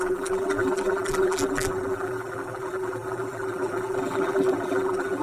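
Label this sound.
tube radio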